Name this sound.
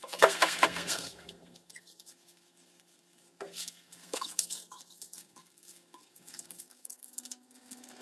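scrubbing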